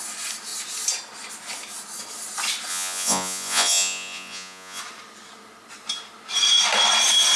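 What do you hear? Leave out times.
Kitchen things being handled and set down on a counter: scattered knocks and clinks.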